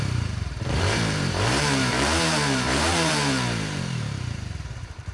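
Honda Winner X's single-cylinder DOHC engine being revved in a run of quick throttle blips, its pitch rising and falling several times, then settling back to idle by about four and a half seconds in, with a second motorcycle idling alongside.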